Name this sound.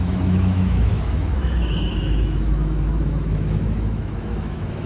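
vehicle engine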